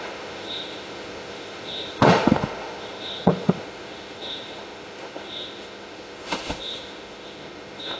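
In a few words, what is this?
wood knocking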